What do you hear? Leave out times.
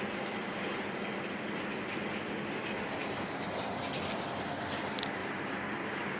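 Automatic eye-drop bottle machine running, a steady mechanical rattle over a low hum as its rotary star wheel indexes the plastic dropper bottles.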